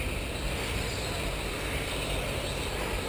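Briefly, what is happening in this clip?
Electric 1/10-scale RC Formula 1 cars racing, a steady hum of motors and tyres over a continuous low rumble.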